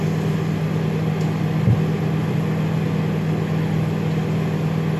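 A steady low mechanical hum, with one short knock about two seconds in.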